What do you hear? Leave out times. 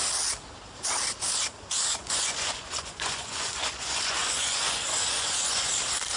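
Aerosol spray-paint can spraying: a run of short bursts.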